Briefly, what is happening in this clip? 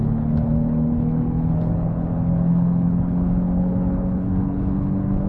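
Nissan 350Z's 3.5-litre V6 with an aftermarket exhaust, heard from inside the cabin at full throttle under automatic kickdown. The engine note climbs steadily.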